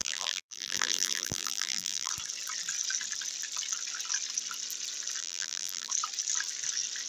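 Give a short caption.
Chunks of mutton frying in hot ghee in a steel pan: a steady sizzle with many small crackles and pops.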